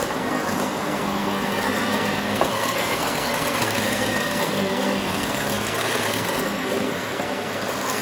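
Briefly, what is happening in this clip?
Vacuum cleaner running steadily over carpet, with a few sharp ticks as bits of confetti are sucked up.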